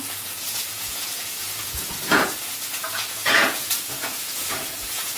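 Shrimp, broccoli and ginger stir-fry sizzling steadily in a frying pan over a gas flame. Two short, loud clatters a little over a second apart come around the middle.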